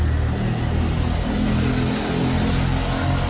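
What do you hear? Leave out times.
A motor vehicle's engine running close by on the street.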